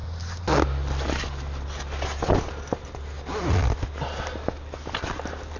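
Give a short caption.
Heavy pop-up camper canvas rustling as it is lifted and pulled into place at a bunk-end corner.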